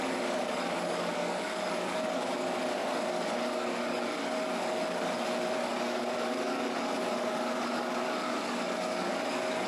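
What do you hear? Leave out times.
A boxer–pit bull mix barking in repeated bursts at an upright vacuum cleaner, the reaction of a dog fearful of household noise.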